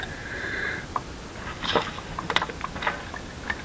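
Light, irregular metallic clicks and taps from a quarter-inch ratchet and short 10mm socket being worked onto a hard-to-reach bolt on a Honda transmission solenoid. There is a short run of quick clicks about two and a half seconds in.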